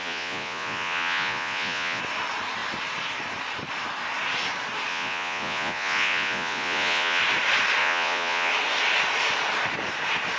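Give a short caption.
Airbus A330-243 airliner's two Rolls-Royce Trent 700 turbofan engines at take-off power through the take-off roll and lift-off, the engine noise slowly growing louder, with a thin high whine rising slightly late on.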